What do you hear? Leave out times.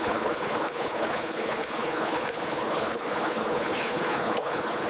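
A small engine running steadily close by.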